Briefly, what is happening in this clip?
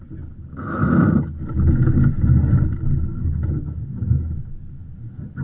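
Water washing and sloshing against the hull of a Beneteau First 337 sailing yacht under way.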